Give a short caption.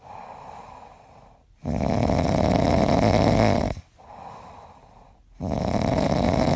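A dog snoring in its sleep.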